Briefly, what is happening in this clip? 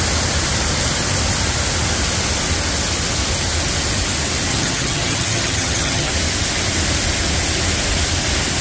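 Steady rush of water pouring over a creek waterfall, with a deep low rumble under the hiss.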